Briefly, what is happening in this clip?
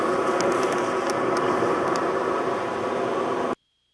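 Car cabin noise while driving on a highway: a steady engine drone with tyre and road noise.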